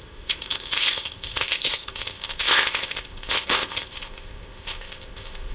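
Foil wrapper of a basketball trading-card pack crinkling as it is handled and torn open. It is a run of crackles that is loudest a little past the middle, followed by lighter rustling as the cards are drawn out.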